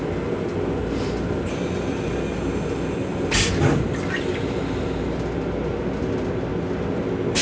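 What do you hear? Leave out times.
Stainless-steel toilet in a Metro-North M7 railcar flushing over the steady rumble of the moving train.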